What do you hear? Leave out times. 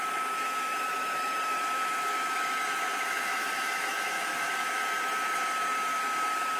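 Handheld hot-air dryer running steadily, drying wet craft paste on paper. It makes an even rushing blow with a thin constant whine.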